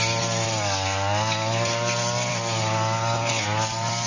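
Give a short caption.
Backpack brush cutter's small engine running at high speed throughout.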